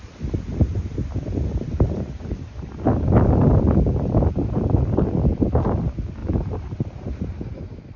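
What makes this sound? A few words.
car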